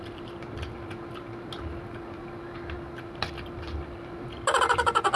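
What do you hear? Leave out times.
A person eating quietly: scattered soft clicks of utensils and chewing over a steady hum.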